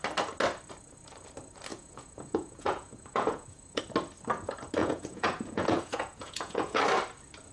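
Irregular light clicks and taps of craft supplies being handled on a tabletop, with one louder, longer sound about seven seconds in.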